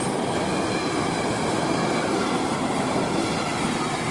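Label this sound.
freight train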